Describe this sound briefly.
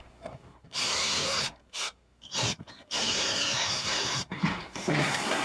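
Cordless drills boring into the wooden table frame in several runs.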